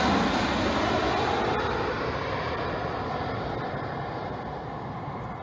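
Jet airliner's engines rushing as it passes low overhead on final approach and recedes toward the runway, the noise steadily fading and losing its hiss.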